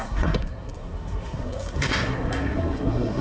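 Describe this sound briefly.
Stunt scooter rolling on concrete: a steady low rumble from its wheels, broken by several sharp clacks as the deck and bars knock.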